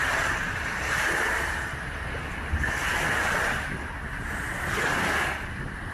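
Small wind-driven waves of the Swan River washing onto the shore, swelling and falling back about every two seconds, with a low rumble of wind on the microphone.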